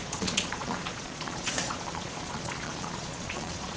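Tripe stew in thick tomato sauce boiling in a pot, the sauce bubbling with many small scattered pops and a few louder ones.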